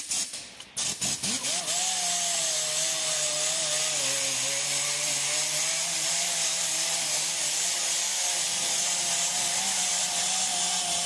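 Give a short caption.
Rotary sander with a 36-grit hook-and-loop disc stripping rust and paint from a steel truck bumper.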